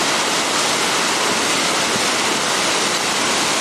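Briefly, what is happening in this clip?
Swollen river in flood rushing as a loud, steady torrent.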